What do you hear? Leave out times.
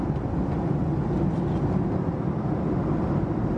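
Steady, low cabin noise of a Boeing 767-300ER in cruise flight.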